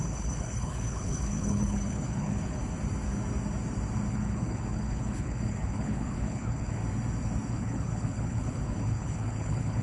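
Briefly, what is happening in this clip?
Steady low outdoor rumble with faint steady high-pitched tones above it; no distinct event stands out.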